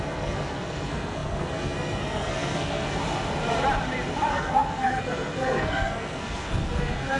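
Steam and boiler water rushing out of a traction engine's boiler where the clack valve has been torn off, a steady loud hiss with voices mixed in. The sound drops out briefly at the very start.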